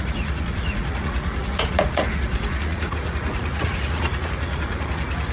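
Three quick, sharp knocks of bricks being set in place, brick against brick, about one and a half seconds in, over a low steady hum.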